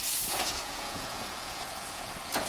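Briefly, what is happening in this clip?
Peterbilt 320 automated side-loader garbage truck working a curbside pickup: the engine and hydraulics run while the arm lifts and dumps a wheeled recycling cart, with several loud bangs and rattles.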